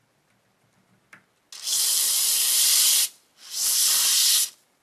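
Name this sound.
spray can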